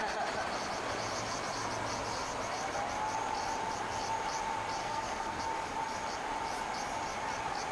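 Night insects chirping in quick, evenly repeated pulses, over a steady background tone.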